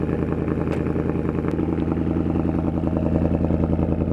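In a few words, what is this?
car exhaust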